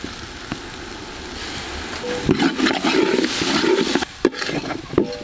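Chopped tomatoes frying in hot oil with shallots, chillies, ginger and garlic in a large aluminium pot: a loud sizzle that swells about two seconds in as they are stirred. A ladle knocks and scrapes against the pot several times.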